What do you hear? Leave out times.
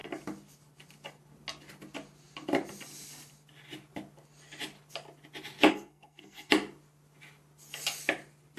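Mora Companion carbon-steel knife blade cutting through a pine block in short, irregular strokes, scraping and crunching in the wood.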